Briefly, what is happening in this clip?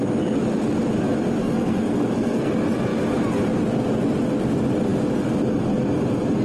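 Steady cabin noise inside a Boeing 737 on approach: the even rush of airflow and the drone of its turbofan engines, with a faint steady tone running under it.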